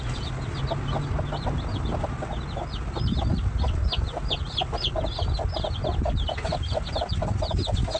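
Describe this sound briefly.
Hens clucking in a coop.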